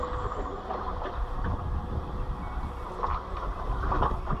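Steady wind rumbling on the microphone, with a faint steady hum beneath it.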